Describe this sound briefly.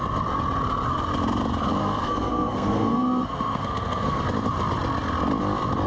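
TM EN300 two-stroke enduro dirt bike engine running under a rider, its revs rising and falling over and over as the throttle is worked.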